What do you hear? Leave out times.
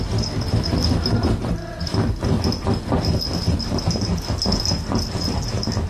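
A Staffordshire bull terrier puppy digging at bedsheets with its front paws: rapid, irregular scratching and rustling of the fabric under its claws. A high steady tone runs underneath.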